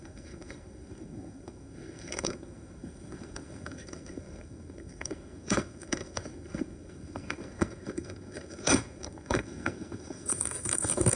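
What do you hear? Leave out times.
Hands handling a plastic Blu-ray case.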